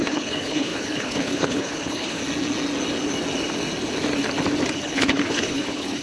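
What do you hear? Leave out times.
Mountain bike rolling fast over a dirt woodland trail: steady tyre and riding noise with a constant hum underneath, and short rattles of the bike over bumps.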